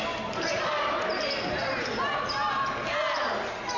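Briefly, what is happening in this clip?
Basketball game play in a gym: a basketball dribbled on the hardwood floor, over continuous overlapping crowd and player voices that echo in the hall.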